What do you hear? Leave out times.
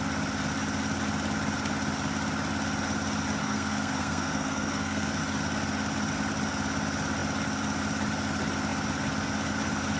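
Bottle flame-treating machine running: a steady motor hum and whine from its conveyor and spinning bottle holders over the hiss of its gas burners.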